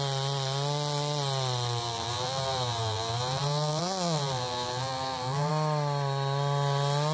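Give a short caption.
Freshly rebuilt, muffler-modded Husqvarna 254XP two-stroke chainsaw cutting through ash logs. Its engine pitch sags and wavers under load in the cut.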